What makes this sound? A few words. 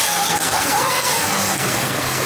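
rope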